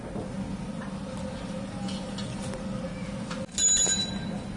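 A metal rod knocks against the rim of an aluminium pot of syrup about three and a half seconds in: a short, loud metallic clang that rings for about half a second, over a steady low rumble.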